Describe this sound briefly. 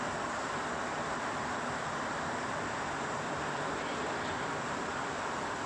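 Rubber-tyred Montreal metro train heard from inside the car, pulling out of the station into the tunnel.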